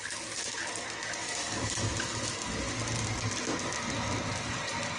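Hot oil faintly sizzling and crackling in a frying pan with a pinch of asafoetida just added, with a few scattered light ticks.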